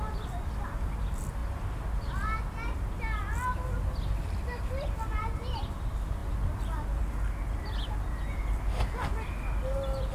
the overgrown gardens alongside S-Bahn / mobile concrete factory are abandoned since a few years, due to the construction of the A100 motorway, which most probably starts soon. however, there seem to live families in the shacks, a woman is washing cloth, children are playing in the green. i could not identify their language.
(Sony PCM D50, DPA4060)
Berlin, Deutschland, European Union, 7 July 2013, ~18:00